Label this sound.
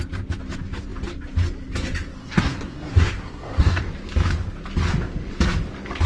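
footsteps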